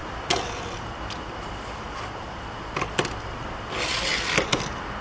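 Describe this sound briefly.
A few light clicks of a die-cast toy car being handled and set down on plastic track.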